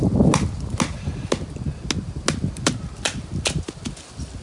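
A wooden baton knocking on the spine of a Plainsmen Knives Pitbull knife, driving the blade down through a small upright log to split it. About nine sharp strikes come at roughly two a second and stop about three and a half seconds in.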